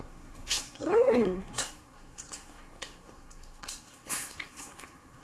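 Whole cooked shrimp being peeled and eaten: scattered sharp clicks and cracks of shell and chewing. About a second in, one short pitched sound, voice-like, rises and then falls.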